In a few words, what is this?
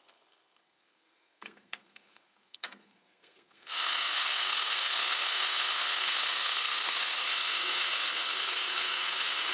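cordless drill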